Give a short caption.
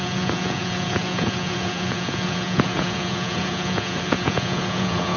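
Motorcycle engine running steadily while riding, over a constant rush of road noise.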